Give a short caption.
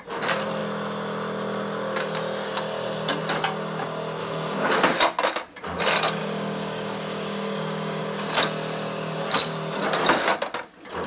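Tea-cup washing machine running: a steady motor hum under the hiss of water spraying the upturned glasses inside and out.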